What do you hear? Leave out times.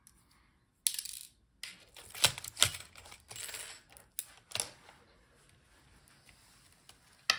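Irregular small clicks, taps and clatters as a precision screwdriver, tiny screws and small metal and plastic parts of a laptop are handled, while the motherboard is unscrewed and its connectors unplugged.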